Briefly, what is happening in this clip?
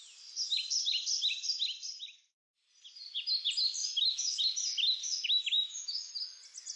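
Songbirds singing, a run of quick trilled phrases with short pauses between them.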